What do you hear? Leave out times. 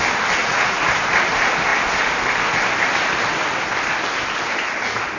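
Concert audience applauding steadily.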